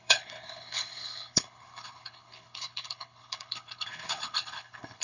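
Small steel nuts, lock washers and washers clinking as they are worked off the studs of a burner flange by hand: scattered sharp metallic clicks, two louder ones about a half and one and a half seconds in and a flurry near the end.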